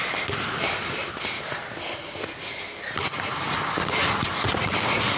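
Basketball dribbled on a hardwood gym floor, the bounces coming quicker and louder about two and a half seconds in as a player drives, with high sneaker squeaks twice.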